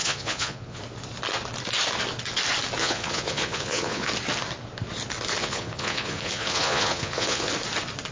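Plastic pack crinkling and rustling in irregular bursts as it is opened by hand and a small cardstock poster is slid out.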